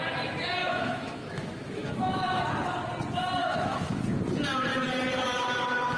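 Voices of players and spectators calling out across a basketball court, with a basketball bouncing on the concrete floor as it is dribbled.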